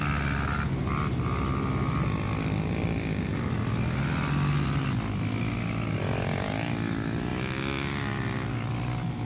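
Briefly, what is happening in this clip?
Kart cross buggy engines running and revving hard on a dirt track, the pitch rising and falling as the karts spin and slide.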